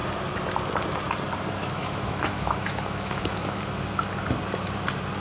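Thick ogbono and okra soup bubbling in a pot as a wooden spoon stirs it: scattered soft pops and clicks at irregular intervals over a steady low hum.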